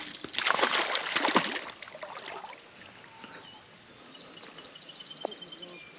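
Water splashing hard for about two seconds, with sharp slaps. Later a bird sings a short rapid trill of evenly spaced high notes.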